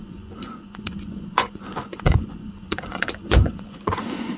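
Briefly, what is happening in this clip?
Small clicks and light knocks from handling a glazed ceramic figurine while swabbing old glue off it with a cotton bud, over a faint steady hum.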